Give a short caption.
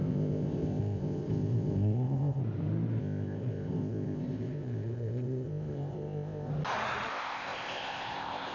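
Dodge Challenger SRT Hellcat's supercharged 6.2-litre V8 idling at the exhaust.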